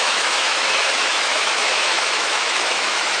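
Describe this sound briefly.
Several HO scale model passenger trains running together on the layout's track: a steady rolling hiss of metal wheels on rails and small motors.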